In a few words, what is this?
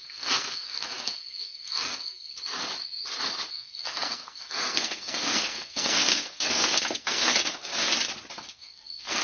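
broom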